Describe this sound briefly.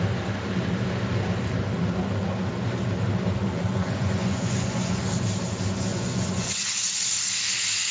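Aluminium pressure cooker on a gas stove letting off steam through its weight valve: a loud hiss.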